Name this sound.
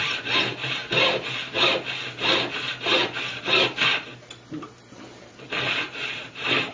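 jeweler's saw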